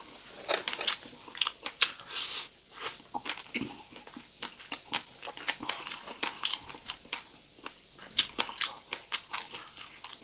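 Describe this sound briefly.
Close-up eating sounds of crispy deep-fried pork being bitten and chewed: a dense, irregular run of sharp crunches and crackles mixed with wet chewing.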